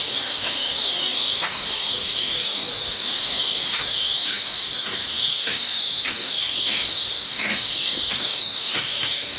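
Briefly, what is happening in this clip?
Insects trilling steadily at a high pitch.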